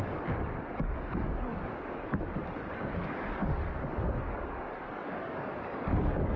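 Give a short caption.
Rushing river water through rapids, a steady loud roar of whitewater.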